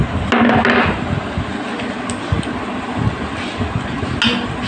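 Hands working wet palm fruit fibres and seeds in a steel bowl: low rustling and rubbing, with short ringing clinks against the bowl about half a second in and again near the end.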